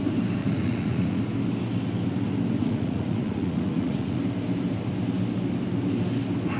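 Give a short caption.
Steady low machine hum.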